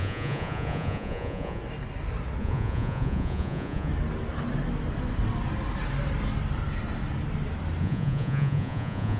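Busy street traffic running steadily with a low rumble of engines, mixed with people talking nearby; a vehicle engine swells louder near the end.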